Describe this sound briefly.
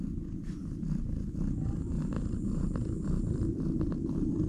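Mother cat purring steadily while nursing her newborn kittens, with a few faint clicks mixed in.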